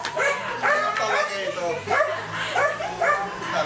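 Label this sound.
dog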